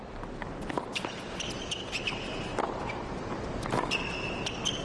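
Tennis rally on a hard court: sharp pops of racquets striking the ball and the ball bouncing, about one a second, with high squeaks of tennis shoes on the court surface twice, around the middle and near the end.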